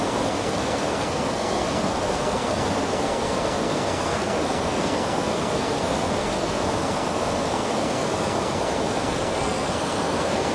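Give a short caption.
River water rushing steadily over a shallow, stony riffle.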